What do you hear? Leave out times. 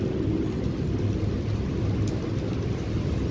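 Electric multiple-unit local train rolling along the platform: a steady low rumble of coaches and wheels on rail, with rain falling.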